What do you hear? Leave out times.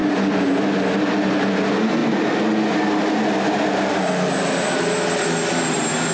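Super stock pulling tractor engines running hard under load down the track.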